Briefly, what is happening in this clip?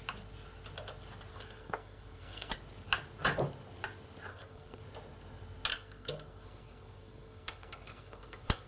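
Scattered short clicks and taps of a spanner and Allen key on the mower's belt-tensioner fixings and bracket as they are slackened to take tension off the rear roller belt.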